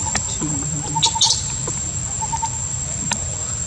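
Insects droning with a steady high tone, with two short high-pitched squeaks from a young monkey in quick succession about one and a half seconds in.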